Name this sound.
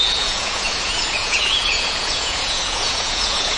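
songbird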